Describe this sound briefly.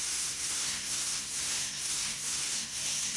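Paint roller spreading white paint up and down a wall in repeated strokes.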